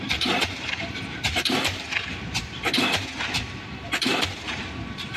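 Pile driver's hammer pounding a concrete pile, a heavy blow about every second and a quarter, over the steady running of the rig's engine.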